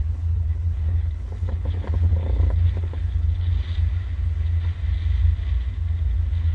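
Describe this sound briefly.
Motorboat under way: a steady, heavy low rumble of wind buffeting the microphone on the bow, with the boat's running noise beneath it.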